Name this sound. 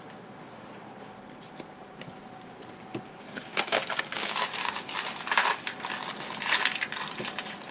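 card pack wrapper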